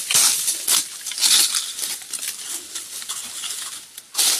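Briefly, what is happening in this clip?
Dry leaves and twigs rustling and crackling under hands working in the undergrowth, coming in irregular bursts.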